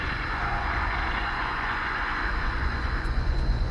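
Car rumbling low and steady, recorded on a phone, with a swell of hiss through the middle that fades near the end.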